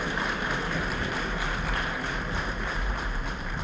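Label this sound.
applause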